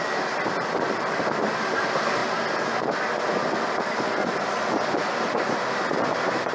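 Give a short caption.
Cabin noise inside a Scania OmniCity single-decker bus on the move: a steady engine and road drone with loose panels and fittings rattling.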